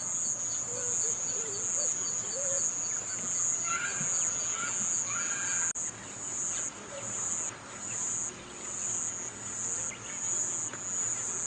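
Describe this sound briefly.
Insects singing: a high, steady trill that swells and fades in an even rhythm.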